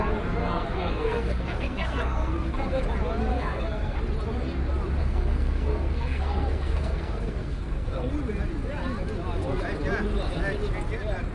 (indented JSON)
{
  "title": "Fangbang Road, Shanghai - at the intersection",
  "date": "2013-12-03 13:39:00",
  "description": "The crowd gathered at the intersection of voice conversations, Traffic Sound, Binaural recording, Zoom H6+ Soundman OKM II",
  "latitude": "31.22",
  "longitude": "121.48",
  "altitude": "14",
  "timezone": "Asia/Shanghai"
}